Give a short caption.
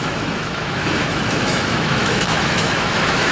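Diesel dump truck driving past on a rough road.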